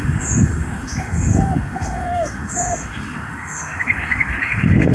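A dove cooing, about four short hooting notes in a row in the middle, over the steady high chirping of small birds. A louder low rumble comes in near the end.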